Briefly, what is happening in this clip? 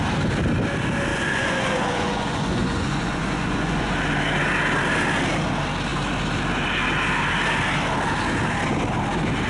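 Highway traffic going past close by: semi trucks and pickups passing one after another, a steady rush of tyres and engines that swells with each pass-by, with a few tones that slide down in pitch as vehicles go by.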